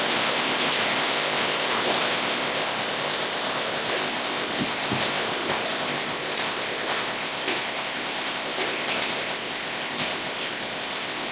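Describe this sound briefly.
Heavy rain pouring onto a wet paved street: a steady hiss filled with the splashes of countless drops.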